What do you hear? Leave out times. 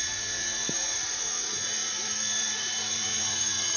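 Micro indoor RC helicopter's small electric motors and rotors running with a steady high whine.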